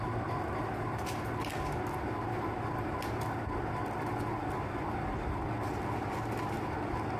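A steady low hum and rumble, with a few sharp clicks scattered through it from a cat eating wet food out of a stainless steel bowl.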